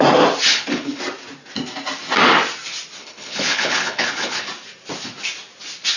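A cloth rubbing and wiping over a plywood box and its wooden slats in a run of short strokes, with two louder wooden knocks about half a second and two seconds in.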